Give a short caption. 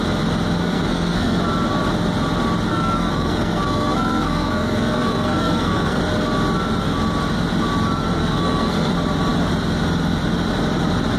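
Telescopic boom lift's engine running steadily while its travel alarm beeps in two alternating tones, in two spells.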